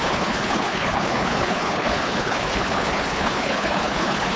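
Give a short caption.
Heavy downpour of rain and hail: a loud, steady, even hiss of water and ice hitting the ground.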